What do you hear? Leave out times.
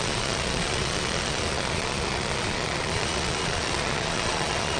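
Steady running noise inside an MTR Tung Chung line A-train (Adtranz-CAF electric multiple unit) car in motion: a continuous low rumble of wheels on rail with a faint high whine that comes and goes.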